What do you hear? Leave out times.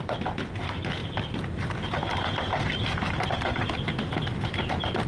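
Metal spoon stirring a wet egg-and-grated-bait mixture in a plastic bowl: a fast, uneven run of clicks and taps as the spoon scrapes and knocks against the bowl.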